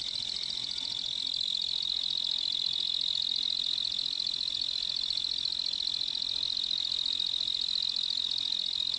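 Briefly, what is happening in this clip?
Vertical band saw cutting steel plate.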